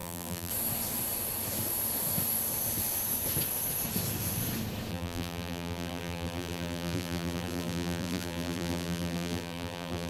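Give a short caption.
Double-decker express train running at speed: a steady rumble of wheels on the track with rail clickety-clack.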